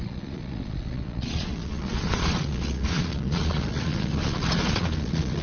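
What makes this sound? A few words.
plastic bag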